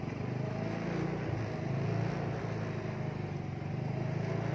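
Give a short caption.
A small engine running steadily at low speed, with inline skate wheels rolling over rough asphalt and a few sharp clicks.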